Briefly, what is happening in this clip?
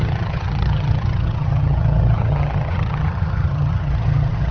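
Steady low mechanical drone, like a distant engine, with a rushing hiss above it, swelling and ebbing slightly.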